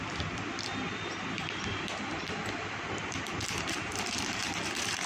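Shiny chocolate-roll wrapper crinkling as it is handled: a few scattered clicks, then from about three and a half seconds in a dense run of crackles.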